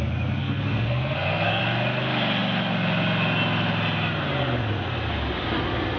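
Engine of a modified Toyota FJ40 Land Cruiser rock crawler working up a granite slab at crawling speed. Its revs rise about a second in, hold, and drop back about four and a half seconds in.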